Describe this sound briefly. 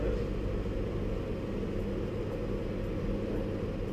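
Steady low mechanical hum and rumble of room noise.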